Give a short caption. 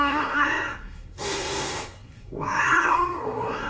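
Domestic cats mating: a cat yowls in three long, wavering wails.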